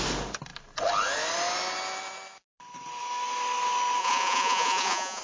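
Electric hand mixer whipping egg whites and sugar into meringue. Its motor whine rises as it speeds up about half a second in, cuts out briefly, then runs steady before falling away as the motor slows near the end.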